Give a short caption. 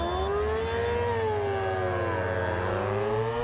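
Sport motorcycle engines idling.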